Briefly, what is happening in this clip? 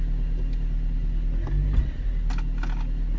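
Ford hybrid's gasoline engine running steadily after being brought on with the gas pedal, its 12-volt battery just recharged after going dead.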